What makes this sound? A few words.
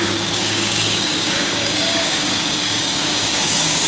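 ambient noise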